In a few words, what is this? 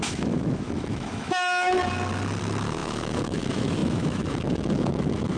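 vehicle horn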